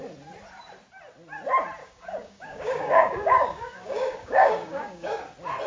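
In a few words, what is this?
dog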